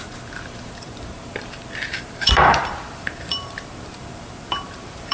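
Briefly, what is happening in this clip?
A metal ice cream scoop scraping seeds and pulp out of a halved squash and tapping against a glass bowl.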